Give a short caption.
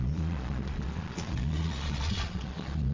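Car engine revving.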